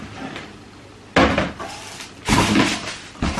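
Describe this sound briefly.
Cardboard shoeboxes being handled, with rustling and scraping and a few sharp knocks as a box or lid is set down.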